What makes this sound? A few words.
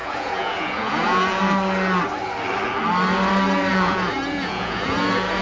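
cow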